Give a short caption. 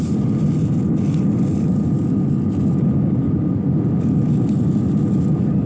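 Jet airliner cabin noise during climb: the engines and rushing air make a loud, steady, deep roar with a faint steady higher hum above it.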